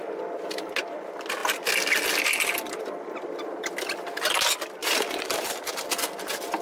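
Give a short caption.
Irregular clunks, clatters and rattles of tools and objects being handled, moved and set down around a garage workshop.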